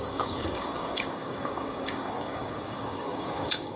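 Close-up eating sounds: a person chewing wet, squishy mouthfuls of pork nilaga soup with chayote. A few sharp clicks break in, the sharpest about three and a half seconds in.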